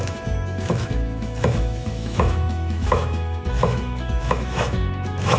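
Kitchen knife slicing through a clump of enoki mushrooms onto a wooden cutting board: slow, even chops, about eight knife strikes on the board, roughly one every three quarters of a second.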